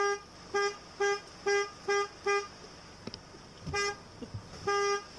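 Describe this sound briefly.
Jeep's horn tooted in many short beeps, some single and some in quick runs of several, with pauses between: a driver honking to move cattle blocking the road.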